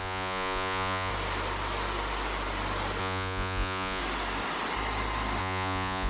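Shallow stream flowing over stones, a steady rushing noise with a constant low rumble underneath.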